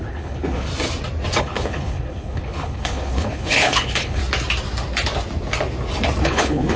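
Six-week-old Cane Corso puppy's claws clicking and tapping on a laminate exam table as it is held and shifts its feet, with a brief whimper about three and a half seconds in, over a low steady room hum.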